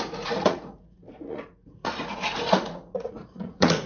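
Metal wire mesh shelves rattling and scraping as they are slid into the rails of a 12.7-quart air fryer oven, in several separate clatters. A sharp clack near the end, as the oven door is shut.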